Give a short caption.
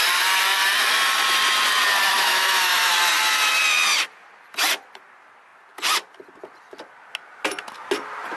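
Cordless drill driving a screw into a steel roofing panel.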